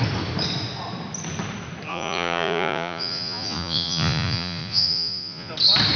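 Pickup-style basketball game in a gym: sneakers squeaking in short high chirps on the court floor, the ball bouncing, and players' voices echoing in the hall.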